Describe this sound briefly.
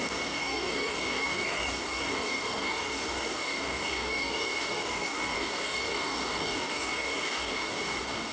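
Steam locomotive standing in steam.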